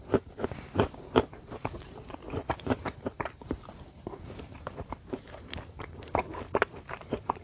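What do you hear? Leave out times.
Close-up crunching and chewing of brittle, chalk-like chunks.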